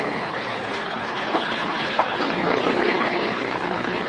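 Shrimp cutter's diesel engine running steadily with a low hum, a few light knocks and clicks over it.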